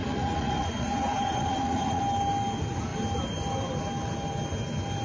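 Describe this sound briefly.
Business jet's turbine engines running on the ground: a steady loud rush with a high, steady whine over it.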